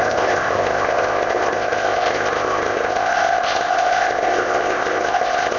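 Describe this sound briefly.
Dirt bike engine running at a fairly steady speed while riding over gravel.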